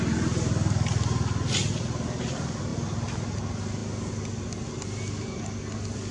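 A motor vehicle's engine running, a low steady hum that is loudest in the first two seconds. A brief sharp click comes near two seconds in.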